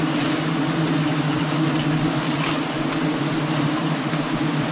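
Swarm of giant honeybees (Apis dorsata) buzzing as a steady, even drone, a colony stirred up by the honey harvest.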